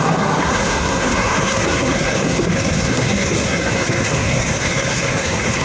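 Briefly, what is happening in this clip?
Electric motor of a KMX Kart recumbent trike whining steadily at an even pitch while riding, over a noisy rumble of riding noise.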